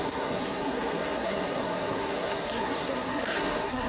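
Steady low hum and hiss of powered bench test equipment running, with faint steady tones in it; a brief soft rustle about three and a half seconds in.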